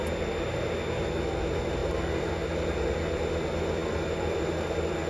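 Steady air-conditioning noise: a constant rushing hiss with a low hum and a faint high whine.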